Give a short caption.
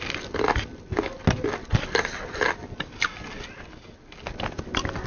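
A person eating rice and curry by hand: fingers working food on a plate and chewing, heard as scattered small clicks and crunches.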